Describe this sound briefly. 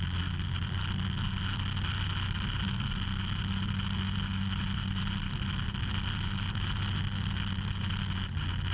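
Microlight aircraft's engine and propeller droning steadily, heard from inside the open-framed cabin, with a constant hiss of air over the airframe.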